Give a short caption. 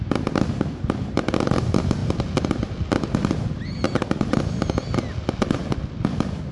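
Aerial firework shells launching and bursting in quick succession: a dense run of bangs, booms and crackles.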